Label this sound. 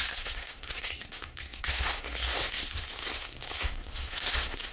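card pack wrapper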